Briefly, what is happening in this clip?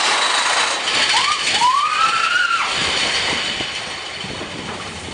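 Mine-train roller coaster cars rattling and clattering along the track at speed.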